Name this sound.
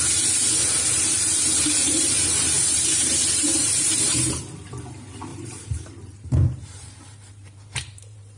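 sharpening stone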